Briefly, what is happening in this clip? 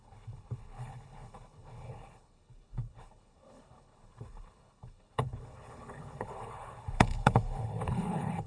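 Double-bladed kayak paddle strokes: the blades dipping and splashing in the water, water dripping off them, and a couple of sharp knocks, as of the paddle against the plastic hull.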